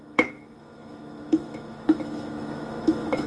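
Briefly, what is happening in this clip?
Table knife leveling off a plastic scoop of powdered shake mix over a glass jar: a string of light clicks and clinks, about seven.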